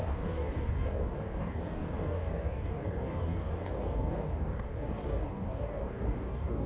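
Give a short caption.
Steady road traffic noise: a continuous low rumble of vehicle engines and tyres.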